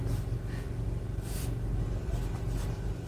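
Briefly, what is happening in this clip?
Black felt-tip marker writing on paper: faint, irregular scratchy strokes as "log 3" is written out, over a low steady hum.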